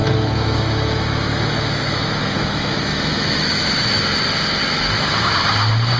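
Pickup truck engine running as it tows a second pickup out of a snowy ditch on a chain.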